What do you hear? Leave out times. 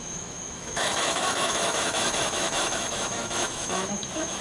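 Spirit box radio scanner sweeping through stations: choppy static with a steady high whine and an even, rapid chop.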